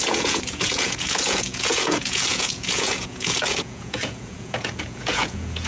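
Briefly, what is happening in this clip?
Wrapped candies crinkling and clattering as they are handled and dropped into clear plastic fridge bins, the cellophane wrappers rustling.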